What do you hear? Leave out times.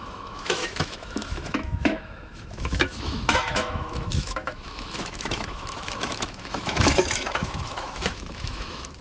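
Gloved hands rummaging through curbside junk.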